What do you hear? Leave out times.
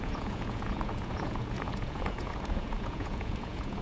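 Mountain bike tyres rolling on wet asphalt: a steady spattering hiss with many small clicks, over a low rumble of wind on the microphone.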